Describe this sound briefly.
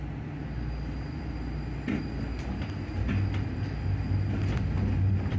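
Cabin sound of a Skyrail suspended car pulling away: a steady low rumble with a hum that grows louder as it picks up speed.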